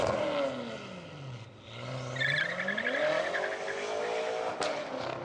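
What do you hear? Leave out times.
Modified cars revving and accelerating hard, the engine pitch climbing and dropping in several loud pulls.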